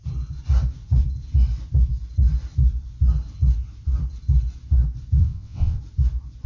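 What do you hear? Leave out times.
Feet thudding on a carpeted floor in a quick, steady rhythm during mountain climbers, dull low thumps as the legs drive in and out in turn.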